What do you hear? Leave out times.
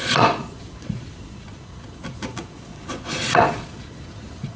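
Kitchen knife dicing a raw potato on a wooden cutting board: slow, uneven single chops, each a short slice through the potato ending in a sharp knock on the board.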